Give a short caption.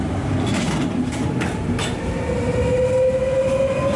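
NS VIRM double-deck electric intercity train running along the platform, growing louder as it comes close, with a rising electric whine and many sharp clicks from the wheels on the track.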